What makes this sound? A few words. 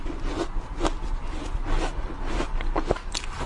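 ice eating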